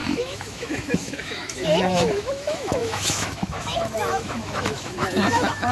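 Young dogs making short vocal sounds while play-fighting, over people's background chatter, with a single sharp tap about three seconds in.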